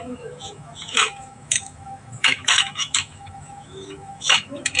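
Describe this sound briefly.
Irregular sharp clicks and light knocks of a hand screwdriver and plastic frame parts being handled as a screw is set into a baby swing's plastic joint to be tightened.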